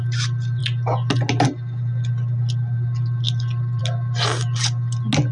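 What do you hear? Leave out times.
Close-up eating sounds of cooked green mussels.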